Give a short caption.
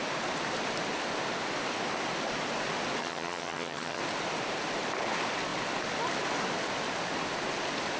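Steady rushing of a fast, rain-swollen river running over rocks.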